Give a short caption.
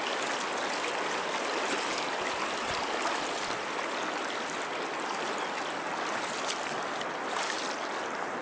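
Shallow stream water rushing steadily over rocks.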